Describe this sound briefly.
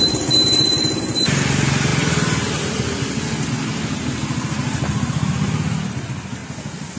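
Motorcycle riding along a road: engine and road noise with wind buffeting the microphone.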